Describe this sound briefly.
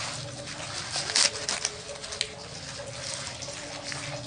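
A kitchen knife chopping through a pile of crisp leafy greens on a metal tray.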